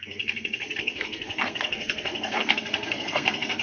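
Single-cylinder diesel engine of a Sifang walking power tiller running at a steady idle, with a fast, even knocking beat.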